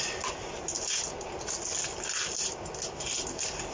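A string of faint, irregular rustles and light scrapes from a cardboard box of myrrh incense sticks being handled and a stick being drawn out of it.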